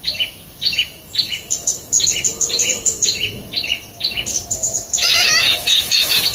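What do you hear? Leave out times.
Recorded small-songbird calls played from an MP3 speaker as a lure for trapping birds with lime sticks.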